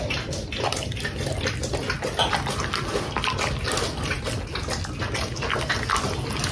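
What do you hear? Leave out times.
A dog licking a plate clean: faint, irregular wet tongue smacks and small clicks against the plate.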